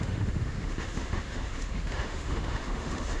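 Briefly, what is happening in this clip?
Mountain bike descending a dirt trail: steady rush of tyres on dirt and wind, with frequent knocks and rattles from the bike over bumps.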